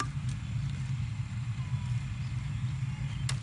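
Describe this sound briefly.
Large knife or cleaver cutting and chopping through green leaves, a dozen or so sharp, irregular chops and snicks, over a steady low hum.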